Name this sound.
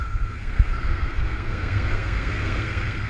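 wind noise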